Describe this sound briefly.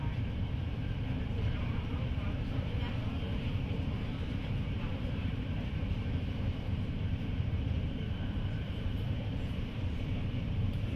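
Interior running noise of a moving MTR train: a steady low rumble of the wheels and running gear on the track, with a constant hiss above it.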